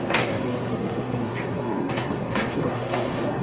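Steady low hum of a hydraulic elevator car starting to travel upward, with a few soft clicks and knocks.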